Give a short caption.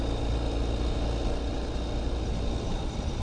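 Motorcycle engine running steadily at road speed, with wind noise from riding.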